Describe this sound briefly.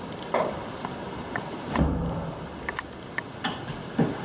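Footsteps on wooden flooring in an empty room, with irregular clicks and knocks.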